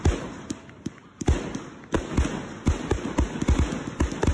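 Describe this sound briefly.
Aerial fireworks firing in rapid volleys.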